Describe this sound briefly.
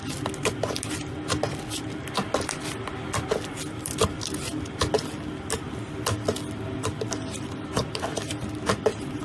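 Slime being poked, squeezed and kneaded by hand, giving a string of sharp, irregular clicks and pops as air pockets in it burst.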